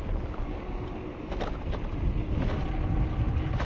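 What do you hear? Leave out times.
Wind buffeting the microphone of a helmet- or body-mounted action camera on a delivery bicycle in motion, over a steady rumble of road and traffic noise. A faint hum comes and goes, and short clicks and knocks sound now and then.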